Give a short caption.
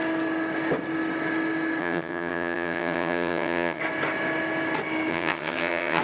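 Japa 365 Pro firewood processor running off a John Deere 2038R tractor's PTO with a steady hum, while wood cracks and snaps as a tough log is forced through the splitting knife.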